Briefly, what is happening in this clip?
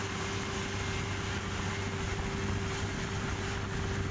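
Mahindra tractor's diesel engine running flat out at a steady pitch during a road race, heard from the driver's seat with a constant whine over the engine note.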